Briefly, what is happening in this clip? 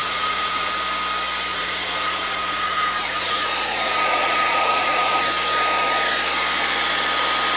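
Handheld hair dryer running: a steady rush of air with a high motor whine.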